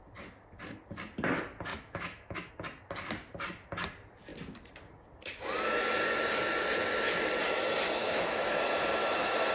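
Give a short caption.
Electric heat gun blowing hot air on curing fiberglass resin, a steady rush with a high whine.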